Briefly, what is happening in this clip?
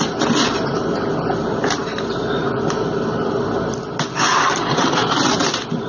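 A small blade scraping and slitting the packing tape on a cardboard shipping box, with many small clicks and scuffs of the cardboard and several louder ripping rasps as the tape gives way.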